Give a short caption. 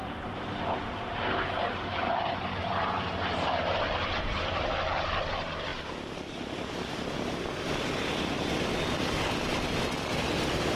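The Douglas AD-1 Skyraider's Wright R-3350 eighteen-cylinder radial engine running on the ground, with its propeller turning.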